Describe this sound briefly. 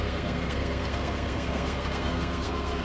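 Small engine running steadily with a low, even drone.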